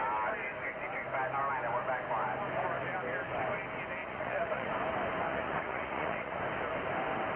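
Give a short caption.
A distant station's voice received over a two-way radio's speaker, narrow-band and buried in static so the words are hard to make out, with a steady whistle running under it.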